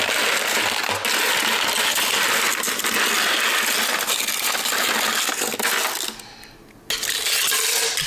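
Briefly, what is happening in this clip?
Ice clattering and scraping as a plastic scoop digs through small round ice pieces in a plastic bin.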